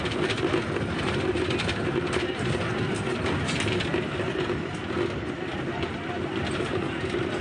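Bus driving, heard from inside the cabin: a steady engine drone with road noise and frequent rattles from the body and fittings.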